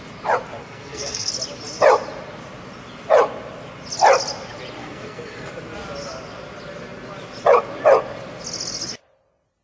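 A dog barking six times in single, sharp barks spaced a second or more apart, the last two in quick succession. The sound cuts off suddenly near the end.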